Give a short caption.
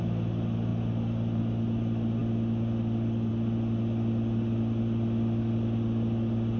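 Cessna 310Q twin-engine piston airplane in cruise flight, heard from inside the cockpit: the two engines and propellers make a steady, even drone that holds the same pitch throughout.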